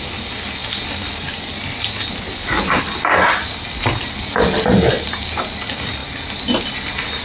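Vegetables sizzling as they fry in a pan, stirred with a utensil, with a few short knocks and scrapes between about two and a half and four and a half seconds in.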